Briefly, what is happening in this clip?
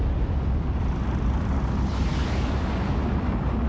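Rocket sled's rocket motors firing as the sled speeds down the track.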